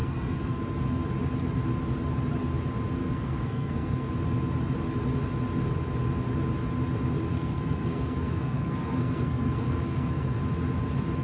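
Twin turboprop engines of an ATR 72-600 running steadily, heard from inside the passenger cabin: a low, even drone with a steady higher tone above it.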